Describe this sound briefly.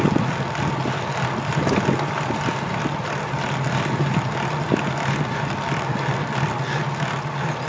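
Wind rushing over the microphone of a handlebar-mounted camera on a road bike being ridden, with tyre and road noise from the asphalt. A few short knocks from bumps in the road, and a thin steady whine runs underneath.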